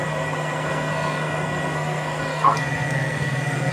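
A CNC router's 420 oz-in stepper motors driving the axes along ball screws on a traverse, a steady whine of several tones. The tones shift a little under three seconds in as the move changes.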